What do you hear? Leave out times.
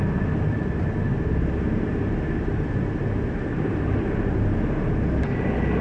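Helicopters flying past in a formation of four, a steady low drone of rotors and engines.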